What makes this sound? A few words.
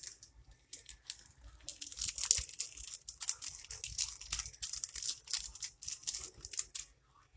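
bay leaves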